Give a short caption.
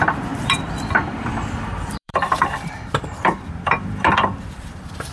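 New brake pads being slotted into a van's front brake caliper carrier bracket: a dozen or so sharp metal clicks and clinks as the pad backing plates and clips knock against the steel carrier.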